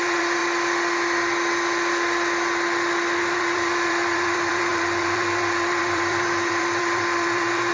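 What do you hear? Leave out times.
Shop vac running steadily, pulling sawdust up its hose through a Dust Deputy cyclone separator: a constant motor whine over rushing air.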